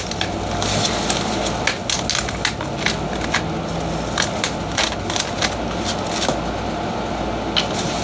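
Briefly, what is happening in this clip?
Cardboard guitar packaging being handled and opened.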